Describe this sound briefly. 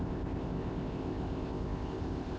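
Turbulent floodwater rushing and churning around a kayak, with wind buffeting the microphone.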